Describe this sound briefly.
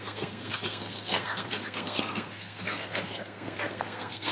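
Two dogs, a boxer among them, play-wrestling.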